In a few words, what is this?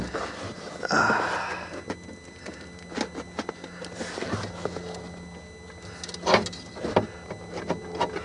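window regulator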